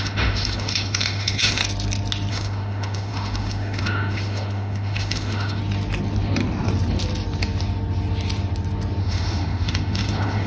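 Scissors snipping plastic a few times, the loudest snip about a second in, then scattered quieter clicks and handling over a faint steady low hum.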